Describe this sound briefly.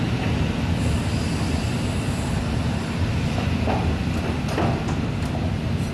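Drilling rig floor machinery running with a steady low rumble while drill pipe is broken out with a power tong, with scattered metal clanks.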